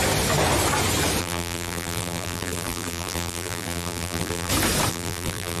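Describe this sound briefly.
Automatic soft-close hinge assembly machine running: a steady mechanical hum and hiss of compressed air, broken by frequent irregular clacks as its pneumatic cylinders stroke and the parts index.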